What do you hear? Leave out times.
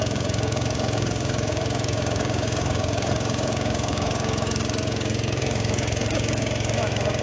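Small boat's engine running steadily, with a low, even drone.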